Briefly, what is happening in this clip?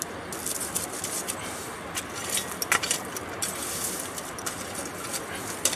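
A metal folding camp shovel scraping and crunching through charcoal and ash in a campfire pit, raking embers over a foil-wrapped potato, with scattered clinks and crinkles over a steady background hiss.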